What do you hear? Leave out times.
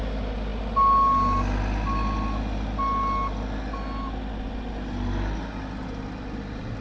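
Bobcat mini excavator's diesel engine running steadily.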